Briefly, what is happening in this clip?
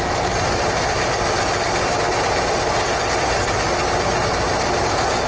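Horizontal boring rig running steadily, turning a drill rod that pulls a 4 3/8-inch back reamer through a 10-inch concrete block, the reamer grinding through the concrete.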